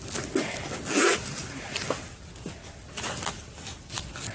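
Makeup items being handled and rummaged through in a bowl: short rustling swishes, the loudest about a second in, and a handful of light clicks and taps.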